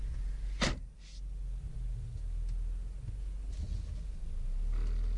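Steady low rumble of a car idling, heard from inside the cabin, with a single sharp thump about half a second in as a car door is shut.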